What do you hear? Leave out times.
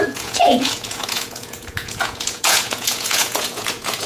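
Foil trading-card pack wrappers crinkling and cards being handled, many small rustles and clicks.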